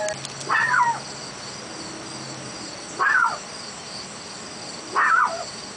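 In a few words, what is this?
dog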